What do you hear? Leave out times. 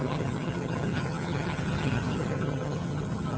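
Excavator's diesel engine idling steadily, with a few scattered knocks and clatter from the demolition site.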